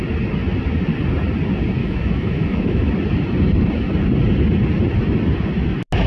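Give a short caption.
Steady rumble of a taxiing British Airways Airbus A350's jet engines, mixed with wind buffeting the microphone.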